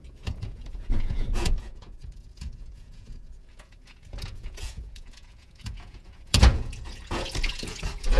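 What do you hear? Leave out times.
Water dripping and trickling from a front-load washing machine that is full of water it could not drain, mixed with knocks and clunks of hands and tools on the machine.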